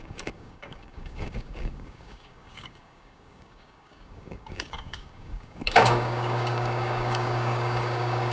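Light clinks and taps as steel drill chips are cleared by hand and dropped into a tin can, then about six seconds in the metal lathe is switched on with a sudden jolt and runs with a steady hum, its four-jaw chuck spinning the 4140 steel workpiece for drilling.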